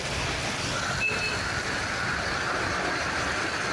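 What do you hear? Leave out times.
Heavy rain pouring down in a dense, steady hiss.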